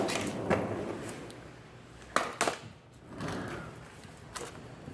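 Scattered sharp knocks and clicks with rustling in between, from a handheld phone being moved and handled in a garage.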